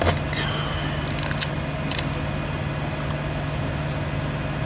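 A few short sharp clicks and crackles as a small piece of Kapton tape is handled and snipped with small cutters, over a steady low hum.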